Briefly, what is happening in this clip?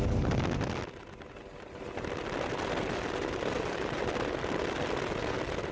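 MD 530F helicopter in flight, heard from inside the cabin: a steady hum of several tones from the turbine and rotors.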